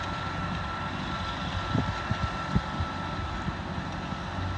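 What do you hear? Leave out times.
John Deere 8850's turbocharged V8 diesel running steadily under load, heard from a distance as the tractor pulls a ten-furrow mouldboard plough, with a steady high whine over the engine note.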